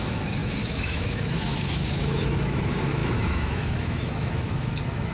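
Road traffic: motor vehicle engines running close by, a steady low noise with a hiss over it that swells a little in the middle.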